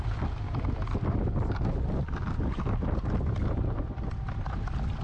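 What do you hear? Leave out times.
Wind buffeting the microphone over a quick, irregular patter of splashes and small knocks as a cast net is shaken out and sardines drop into a plastic bucket standing in shallow sea water.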